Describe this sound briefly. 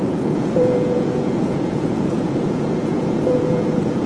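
Steady cabin noise of a jet airliner in flight, heard at a window seat beside the wing: a constant drone of engines and rushing air, with a faint steady high whine above it.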